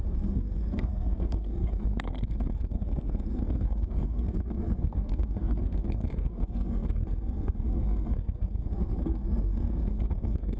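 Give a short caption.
Wind and road rumble on the microphone of a bike-mounted action camera as a mountain bike rides a rough dirt forest trail: a loud, steady low rumble with occasional sharp knocks from bumps.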